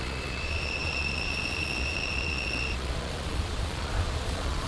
Tandel, Luxemburg - Longsdorf, wind coming up the hill
An einem windigen Sommertag. Der Klang des Windes der den Berg hinaufweht und das Rascheln der Blätter der Bäume und Büsche.
At a windy summer day. The sound of wind coming up the hill and the rattling of leaves from the bushes and trees
7 August 2012, ~13:00